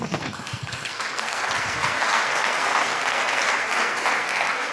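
Audience applauding, building up over the first two seconds and then holding steady.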